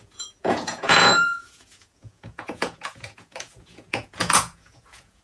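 Clicks and taps of a drill bit being swapped in a cordless rotary hammer's SDS-plus chuck. A sharp metallic clink with a short ring comes a little over half a second in.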